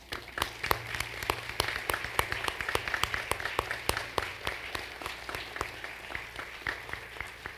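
Audience applauding, the separate claps of a modest crowd starting about half a second in, strongest over the next few seconds, then thinning out near the end.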